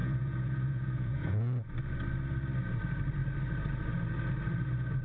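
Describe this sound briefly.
Sprint car engine idling with a steady note.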